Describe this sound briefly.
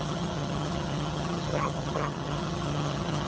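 John Deere garden tractor's engine running steadily as the tractor drives along.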